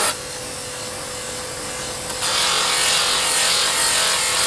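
Belt-driven grinding wheel grinding the sheet-steel blade of a hand plough (phawra): a harsh, steady hiss of steel on the abrasive wheel over the wheel's steady hum. Shortly after the start the grinding stops for about two seconds, leaving only the hum, then resumes.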